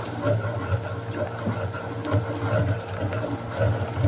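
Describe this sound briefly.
A 15 hp outboard motor idling with a steady low hum, with small irregular knocks and bumps over it.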